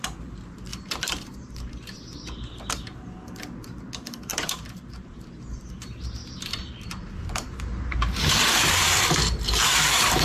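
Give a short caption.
Light metallic clicks of a hand transfer tool lifting stitches on and off the latch needles of a domestic knitting machine's needle bed.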